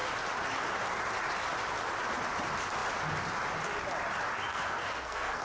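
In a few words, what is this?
audience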